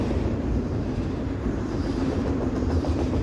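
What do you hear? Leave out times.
Double-stack intermodal container freight train rolling past: a steady rumble of steel wheels on the rails, with a repeated clickety-clack of wheels over rail joints.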